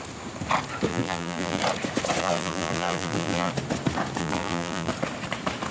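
Horse's hooves landing from a jump and cantering on sand arena footing: a run of quick, uneven thuds.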